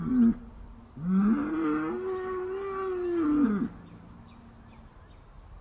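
Cow mooing: the tail of one moo ends about half a second in, then a long moo starts about a second in, rises, holds and falls away near four seconds in. The calls are of the kind the title calls sad and upset.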